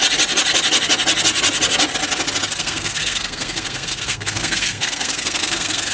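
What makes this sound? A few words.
scrubbing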